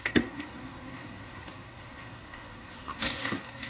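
Small metallic clicks and clinks of a small screwdriver and a tiny screw on a camera body's metal top: one sharp click just after the start, then a quick cluster of clinks near the end.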